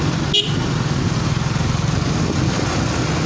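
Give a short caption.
Motorcycle engine running steadily at low road speed, with surrounding traffic and road noise.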